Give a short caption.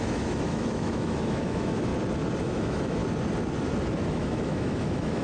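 Kawasaki GPZ900R's inline-four engine running under way, heard from a bike-mounted camera under heavy wind noise.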